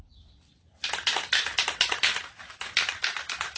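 Aerosol can of spray polyurethane being shaken, its mixing ball rattling in quick clicks starting about a second in.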